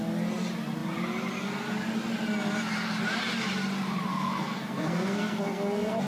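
Classic rally car's engine revving up and down as it is driven through a cone course, its pitch rising and falling with the throttle and gear changes, with a brief tyre squeal about halfway through. A steady low hum runs underneath.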